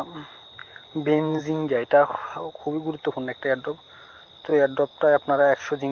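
A voice talking in short phrases over a steady high-pitched whine that runs without a break.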